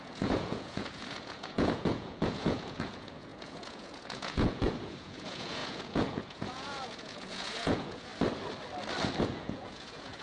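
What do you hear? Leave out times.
Aerial fireworks display: a rapid, irregular string of sharp bangs from bursting fireworks.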